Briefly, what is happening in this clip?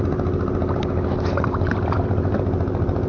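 A steady engine drone with an unchanging pitch, joined by a few faint small clicks.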